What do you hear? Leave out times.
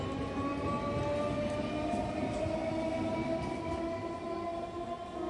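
Suburban electric multiple-unit train running past the platform, with a rumble of wheels on the rails. Over it, a whine from the traction motors rises slowly in pitch as the train gathers speed.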